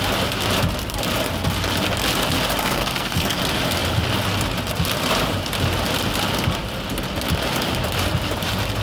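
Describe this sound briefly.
Heavy rain pelting a car's roof and windshield, heard from inside the cabin as a steady, dense hiss of countless drop impacts.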